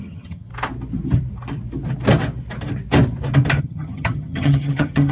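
Hand duct crimper squeezing the end of a sheet-metal snap-lock round duct: a series of irregular metallic clicks and crunches as each crimp is pressed in, with a cluster of quick clicks near the end.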